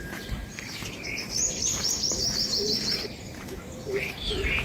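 Small birds calling: a fast run of about ten high chirps over nearly two seconds, then a few shorter calls near the end.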